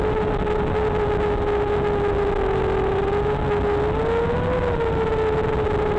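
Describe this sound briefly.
FPV quadcopter's electric motors and propellers whining steadily, heard through the onboard camera's microphone, over a rough rushing noise.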